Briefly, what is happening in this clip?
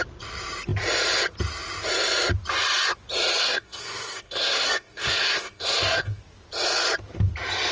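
Barn owl chicks giving their hissing, snore-like begging calls.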